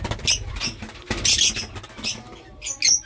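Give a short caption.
Lovebird chicks chirping over and over with short, sharp high calls.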